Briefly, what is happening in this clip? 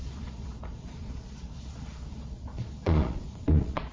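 Flat mop with a wet-wipe cover knocking against table and chair legs on a tiled floor.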